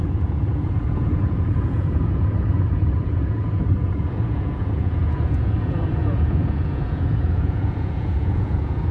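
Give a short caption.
Steady low rumble of road and engine noise inside a car cruising at highway speed.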